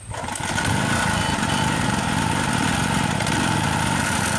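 A small engine running steadily, with a couple of light clicks in the first second.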